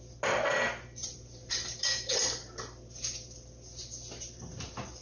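Home-dried bay leaves and their container being handled and opened: a series of short crinkly rustles and light clicks, loudest about half a second in, then thinning out.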